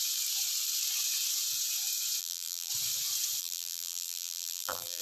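Oil sizzling steadily in a wok as spice paste fries, a continuous hiss, with one sharp knock near the end.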